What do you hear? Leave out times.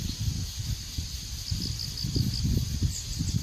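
Autumn field insects chirping steadily in a high continuous trill.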